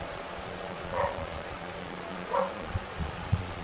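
A dog barking twice, about a second and a half apart, over a steady hum and hiss, with a few low knocks near the end.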